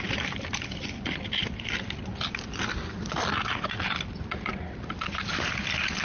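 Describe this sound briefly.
Hand digging tool scraping and raking through dirt and dry leaves.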